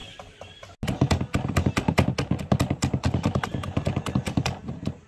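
Rapid, loud run of clicking and scraping from a kitchen utensil working food, starting abruptly about half a second in and easing off near the end.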